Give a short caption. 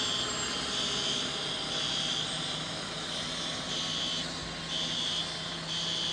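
Fire alarm sounding in the temporal-three evacuation pattern.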